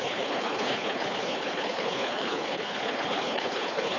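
Creek water rushing steadily, an even hiss with no distinct splashes or knocks.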